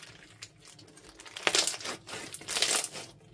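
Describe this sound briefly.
Clear slime packed with small red beads being kneaded, pressed and stretched by hand: an irregular run of crackling clicks and squelches.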